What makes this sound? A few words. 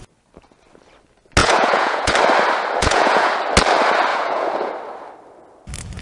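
shotgun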